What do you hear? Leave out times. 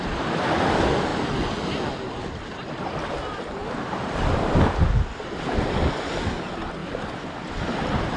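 Sea waves washing onto a sandy beach.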